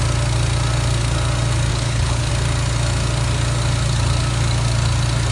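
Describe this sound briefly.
Container delivery truck's engine running at a steady idle, with an even low pulsing beat.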